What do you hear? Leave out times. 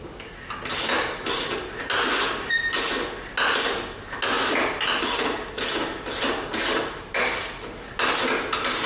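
Ratchet wrench working the twin-turbo exhaust manifold bolts of a 2JZ engine.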